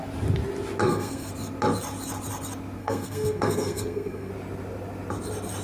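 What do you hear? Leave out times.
Marker pen writing on a whiteboard: a run of short, uneven scraping strokes as the letters are written.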